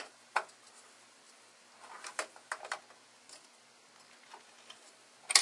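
Scattered light clicks and ticks as the tool supplied with a Noctua NH-D14 CPU cooler turns the cooler's mounting screw into its bracket, the screw starting to bite, with a louder cluster of clicks near the end.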